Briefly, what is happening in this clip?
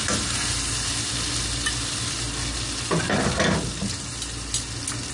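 Chicken thighs in hot coconut oil sizzling steadily in a stainless steel saucepan as they are lifted out with metal tongs. A few sharp clinks of the tongs and a ceramic dish cut through.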